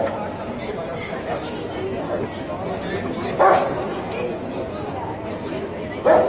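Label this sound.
dog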